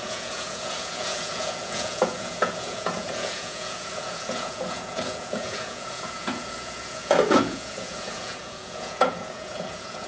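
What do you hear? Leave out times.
Ground meat frying and sizzling in a pan while it is stirred with a spoon, with scattered scrapes and clicks.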